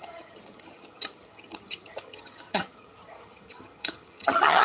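Eating juicy pineapple chunks up close: faint wet chewing with scattered mouth clicks, then a loud rushing noise that starts about four and a half seconds in and lasts over a second.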